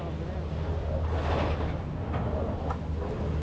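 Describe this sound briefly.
Skis sliding and scraping over packed, tracked snow, with wind buffeting the microphone, as a skier unloads from a Doppelmayr detachable chairlift and skis away from the top terminal.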